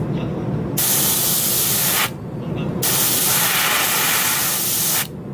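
Black paint sprayed in three short hissing bursts. The first starts about a second in, and the middle one is the longest, at over two seconds.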